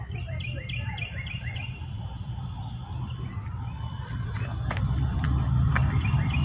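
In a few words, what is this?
bird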